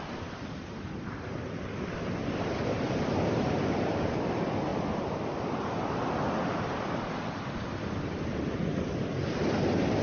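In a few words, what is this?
ocean waves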